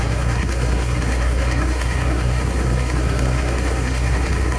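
Diesel engine of an abra, Dubai's wooden water taxi, running steadily with a loud, even low throb, heard close up from on board.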